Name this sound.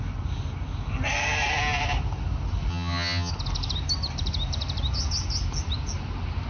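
sheep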